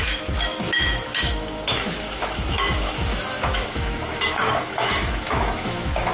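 Sliced onions sizzling as they drop into hot coconut oil in a clay pot, while a steel ladle scrapes them off a plate and clinks repeatedly, about twice a second at first and then more sparsely.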